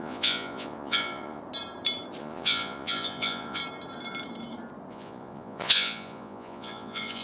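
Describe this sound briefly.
A titanium Apple Card repeatedly striking the asphalt: about fifteen sharp metallic clinks at irregular intervals, each ringing briefly at the same pitch, as the card is deliberately knocked about on the road.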